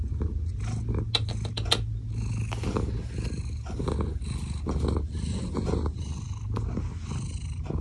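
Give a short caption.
Domestic cat purring steadily close to the microphone.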